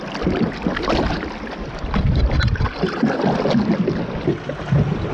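An inflatable dinghy being rowed: oars dipping and splashing with small irregular knocks, and wind buffeting the microphone.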